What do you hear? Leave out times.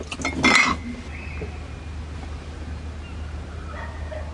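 Glassware clinking as a stemmed wine glass is handled.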